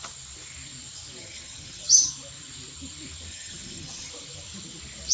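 Forest ambience: a steady high-pitched insect drone over a faint low rumble, broken by two short, sharp, high chirps about three seconds apart, the loudest sounds here.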